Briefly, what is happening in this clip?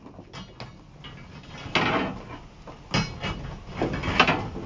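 Metallic clanks and clatter on a steam locomotive's footplate, in five short separate bursts with quieter gaps between them.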